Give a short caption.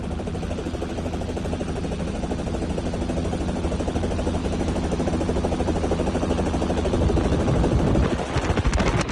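Helicopter rotor and engine noise in the hover, with rotor downwash buffeting the microphone.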